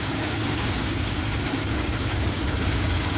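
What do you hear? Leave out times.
Low-speed plastic shredder running: a steady, loud low rumble.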